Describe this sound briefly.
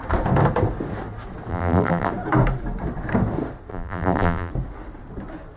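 Footsteps climbing a wooden staircase: irregular knocks on the wood.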